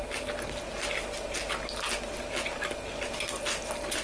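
Close-up chewing of a mouthful of boiled garden slug wrapped in lettuce, with many small, irregular crunches from the crisp leaf.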